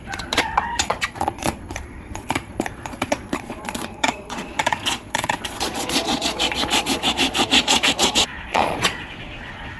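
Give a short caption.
Knife cleaning fresh-caught fish: rapid repeated scraping strokes.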